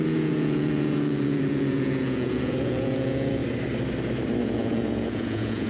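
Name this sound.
motorcycle engine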